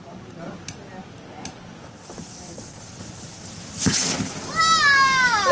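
A small butane blowtorch hisses as it is held to a pipe packed with homemade rocket fuel. About three and a half seconds in, the mixture catches with a sudden whoosh and burns, then a high, falling, wailing cry follows near the end.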